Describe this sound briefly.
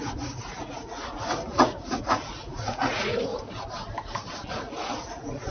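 Whiteboard eraser rubbing across a whiteboard, faintly, in uneven wiping strokes as marker writing is wiped off.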